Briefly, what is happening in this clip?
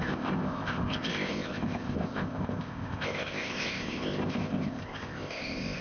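24-volt Grave Digger Power Wheels ride-on driving over loose landscaping rocks: its electric drive motors whine steadily while the plastic wheels crunch and rattle on the stones.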